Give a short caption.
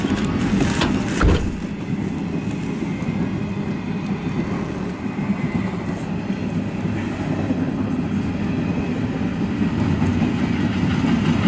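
Freight train of empty double-stack intermodal well cars rolling past, the steady noise of steel wheels on rail.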